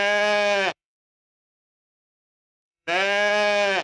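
Goat bleating twice: two calls of about a second each, about three seconds apart.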